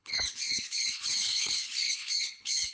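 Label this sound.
parrot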